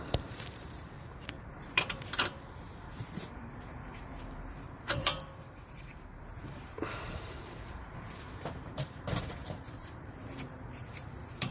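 Scattered metallic clicks and knocks of an Allen key and hands working the rear brake caliper's lower guide pin bolt loose. The loudest knock comes about four and a half seconds in.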